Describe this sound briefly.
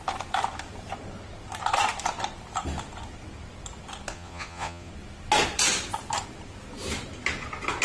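A hard plastic toy being turned over and handled: irregular clicks, taps and plastic rubbing.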